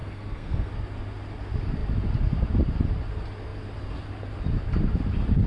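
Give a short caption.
A fan running: a steady low hum with its air gusting unevenly on the microphone.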